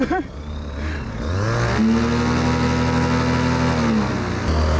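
Paramotor trike's engine and propeller revving up about one and a half seconds in, holding a steady high rev, then dropping back to idle near the end. The motor is running again after cutting out in flight.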